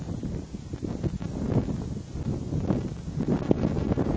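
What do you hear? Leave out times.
Wind buffeting the microphone.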